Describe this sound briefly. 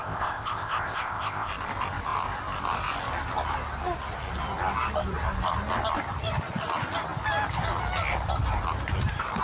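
A flock of greater flamingos calling without a break, many short calls overlapping.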